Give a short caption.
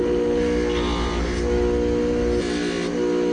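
DeWalt bench grinder running at speed: a steady motor hum with several level tones.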